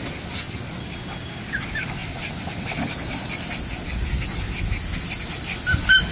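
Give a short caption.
Boxer puppies yipping and whimpering.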